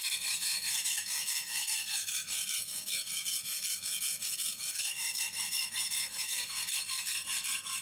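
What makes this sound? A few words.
knife sharpening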